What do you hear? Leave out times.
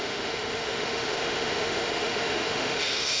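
Vertical belt grinder running with a steady motor hum.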